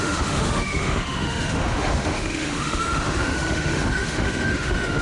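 Police car sirens wailing, several slow rising-and-falling tones overlapping, over a heavy low rush of wind buffeting the microphone on a moving motorcycle.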